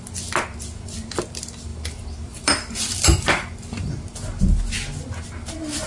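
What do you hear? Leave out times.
Metal spoon clinking and tapping against a small ceramic bowl: a handful of sharp separate clinks as syrups are spooned into a soy-based sauce.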